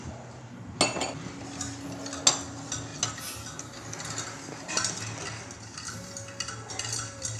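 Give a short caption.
Steel spoon stirring juice in a small stainless steel pot, with irregular clinks of metal on metal against the pot's sides.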